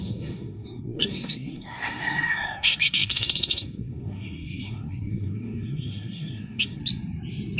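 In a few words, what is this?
bush warbler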